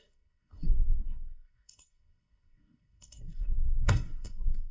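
Scattered clicks and taps of a computer keyboard and mouse, the loudest about four seconds in.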